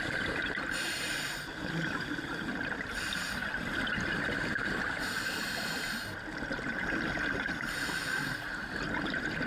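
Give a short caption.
Scuba divers' exhaled bubbles from their regulators, heard muffled through an underwater camera housing.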